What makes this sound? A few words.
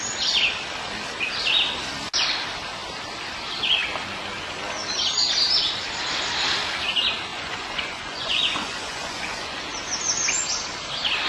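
birds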